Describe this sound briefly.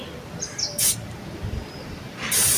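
Aerosol spray paint can hissing in short bursts.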